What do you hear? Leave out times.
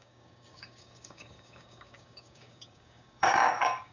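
Metal cookware clattering.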